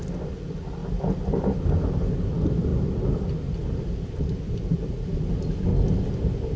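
Rolling thunder from a lightning strike about 1 km away: a long, deep rumble that swells and ebbs, loudest about five and a half seconds in.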